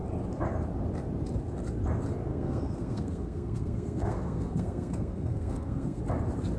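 Horse grazing: a few soft tearing sounds of grass being cropped, roughly every two seconds, against faint background noise.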